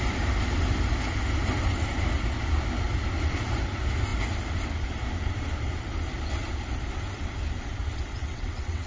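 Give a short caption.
Slow freight train of hopper wagons rolling past, with a diesel locomotive's engine giving a steady low rumble; the sound slowly fades.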